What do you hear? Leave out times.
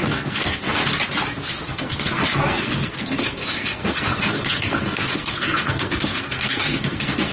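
Chihuahuas moving about in a wire pen: claws pattering and clicking, with some panting, amid a busy run of rustling and small knocks.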